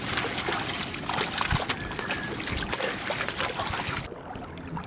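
Water splashing from live fish thrashing in a fishing net drawn up against a wooden boat, a dense run of quick splashes from about half a second in that dies down near the end.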